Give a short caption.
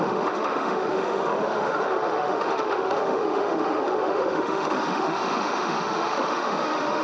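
A train running: a steady mechanical running noise that holds at one level throughout, without pauses or a clear beat.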